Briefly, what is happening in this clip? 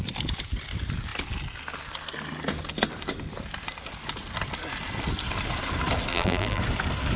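Orange Stage 6 mountain bike descending a dirt singletrack: tyre noise and the rattle of the bike, with wind buffeting the microphone.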